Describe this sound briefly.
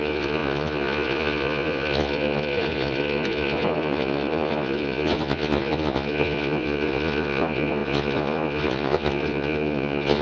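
Mountain bike rolling along a dirt and gravel track: a steady rumble of tyres on the loose surface and air rushing past, with frequent small clicks and knocks from the bumps.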